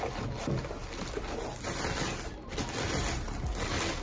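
Packaging crinkling and rustling as the gimbal stabilizer's main unit is pulled out of its white wrapping.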